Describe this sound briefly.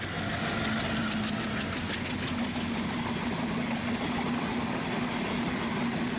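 ALCO WDM-3A diesel-electric locomotive passing with an express train.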